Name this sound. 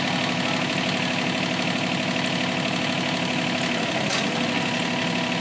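excavator engine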